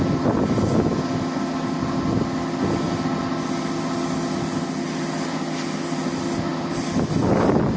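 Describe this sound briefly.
Rice combine harvester's engine running steadily while its unloading auger empties grain through the boom into a truck, a constant hum with several held tones.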